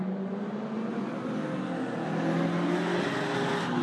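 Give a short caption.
Sports cars at full throttle in a roll race, their engines climbing in pitch and dropping back with each gear change as they accelerate past. Two runs are heard.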